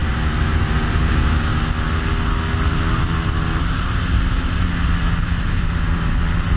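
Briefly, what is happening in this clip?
Bajaj Pulsar 200's single-cylinder four-stroke engine, stock but fitted with an aftermarket exhaust, running hard at racing speed. The note holds nearly steady with three brief breaks, under a rush of wind over the onboard microphone.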